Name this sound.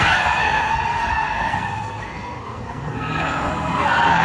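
tire squeal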